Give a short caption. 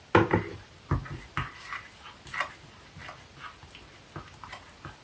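Plastic spatula stirring a sticky mix of glue, shaving foam and black shoe cream on a glass plate.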